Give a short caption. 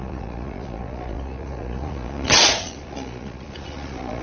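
A single shot from a homemade PVC combustion gun fuelled with pure denatured alcohol and no lacquer thinner.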